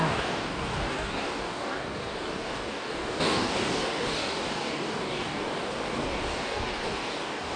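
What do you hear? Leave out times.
Ocean surf breaking and washing around the boulders of a rock jetty, with wind on the microphone.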